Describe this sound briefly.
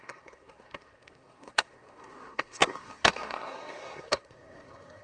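Skateboard on a concrete skatepark: urethane wheels rolling with several sharp clacks of the board snapping and landing.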